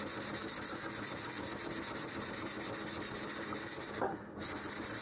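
150-grit sandpaper on a sanding block rubbed quickly back and forth across the face of a thin wooden rocket-fin sheet, an even run of scraping strokes with a brief break about four seconds in.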